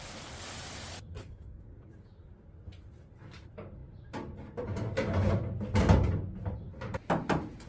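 Hail falling as a steady hiss that cuts off abruptly about half a second in. Then a series of knocks, clanks and clicks as a car's sheet-metal quarter panel is handled and clamped with locking pliers, loudest near the end.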